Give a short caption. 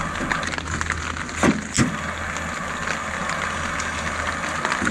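Split firewood knocking and clattering against a small metal tent wood stove as sticks are loaded into its firebox.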